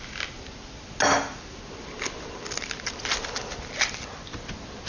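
An onion being peeled by hand with a kitchen knife over a wooden cutting board: light crackles of dry onion skin, with a sharp knock about a second in and another near the end.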